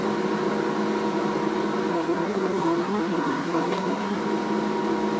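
Steady electrical hum, with several faint steady tones held over a light hiss, and one faint tick about three and a half seconds in.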